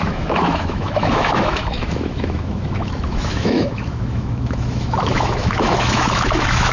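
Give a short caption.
Irregular water splashing from a hooked flathead catfish thrashing at the surface as it is landed.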